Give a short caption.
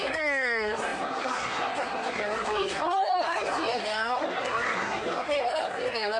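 Restaurant dining-room chatter: many diners talking at once, their voices overlapping into a steady babble with no single speaker standing out.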